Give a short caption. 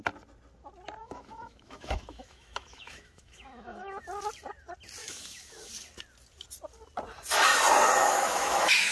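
Hens clucking, with scattered clicks and taps.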